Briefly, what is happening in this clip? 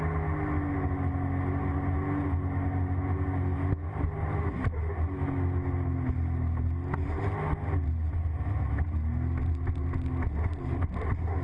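Sea-Doo GTX jet ski engine running under way, its pitch rising and falling again and again as the throttle is worked. A few short knocks cut in along the way.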